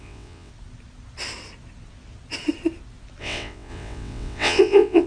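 A person stifling laughter: several short breathy snorts through the nose, then a quick run of about four short chuckles a little before the end.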